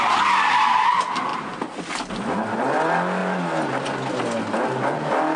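Rally car engine revving hard from inside the cabin, with the tyres squealing for about a second near the start as the car slides into a tight bend. The engine note drops off briefly, then rises and falls again as the car accelerates out through the gears.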